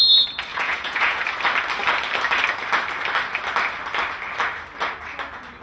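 A referee's whistle blown once, a short steady shrill blast, followed by clapping for about four seconds that fades out near the end.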